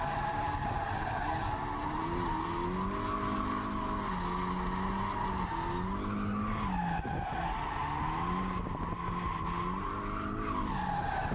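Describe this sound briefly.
Turbocharged SR20DE four-cylinder of a Nissan S13 heard from inside the cabin, revving up and down repeatedly while drifting, with the tyres squealing in a sustained screech. The squeal dies away for a stretch early on while the engine drops to low revs and climbs again.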